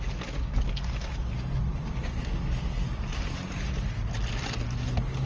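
Paper sandwich wrapper crinkling in short bursts, with a sharp click about a second in, over a steady low hum in a car's cabin.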